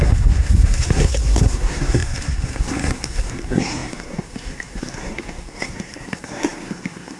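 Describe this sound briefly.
Mountain bike ridden over a dirt trail: a continuous low rumble with irregular clicks, knocks and rattles from the tyres and bike over rough ground.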